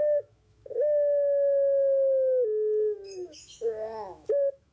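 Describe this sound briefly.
Puter pelung doves (a Javanese breed of Barbary dove) cooing.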